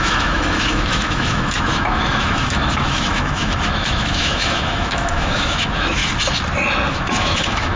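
Scattered light clicks and taps of new brake pads being slid into a Jeep Wrangler JK's front brake caliper bracket and its metal pad clips, over a low steady background noise.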